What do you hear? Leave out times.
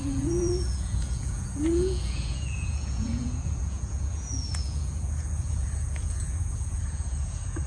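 Background ambience: a steady low rumble and a steady high-pitched tone.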